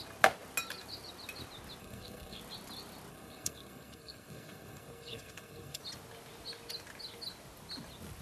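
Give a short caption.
Small birds giving short, high chirps over and over.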